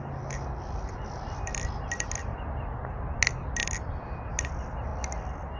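MachineWise Mayrn Lite aluminium balisong being flipped: irregular sharp metallic clicks and clacks as the handles and latch strike each other and rattle on the pivots.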